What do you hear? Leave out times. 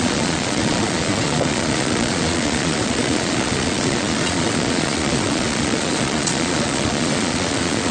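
Steady low rush of a shallow stream running over rocks.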